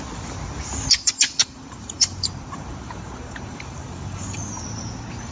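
Rhesus macaques squeaking: a quick run of four short, high-pitched squeaks about a second in, two more about a second later, and a faint falling squeak near four and a half seconds in.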